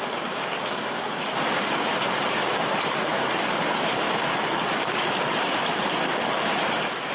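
Steady rain falling, a soft even hiss with scattered drop ticks. It gets louder about a second in and drops back shortly before the end.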